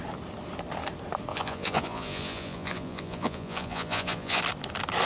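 Handling noise from assembling a foam model plane: scattered light clicks and knocks as the tail section is fitted to the fuselage, with a scuffing rustle near the end.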